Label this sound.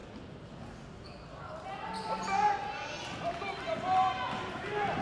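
basketball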